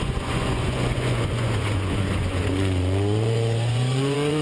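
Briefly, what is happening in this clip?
1987 Toyota MR2's four-cylinder engine driven hard through an autocross course. The revs climb, drop and climb again several times.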